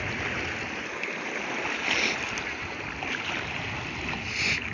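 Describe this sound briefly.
Small wind-driven lake waves lapping and splashing against a rocky, gravelly shoreline: a steady wash of moving water.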